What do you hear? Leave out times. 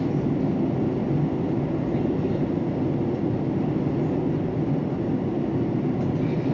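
Steady, loud cabin noise of an Airbus A321 in flight: a low, even rumble of the jet engines and rushing air, heard from a seat over the wing while descending.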